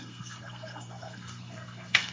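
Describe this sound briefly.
Aquarium water trickling and dripping over a steady low hum from the tank equipment.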